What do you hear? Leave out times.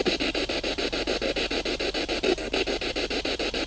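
Ghost box (spirit box) radio scanner sweeping rapidly through stations: a steady, rapid, even chopping of static and broken radio fragments.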